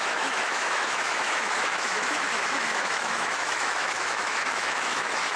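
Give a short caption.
Audience applauding steadily and loudly, greeting performers as they walk on stage.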